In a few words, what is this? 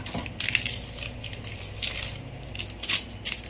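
packaging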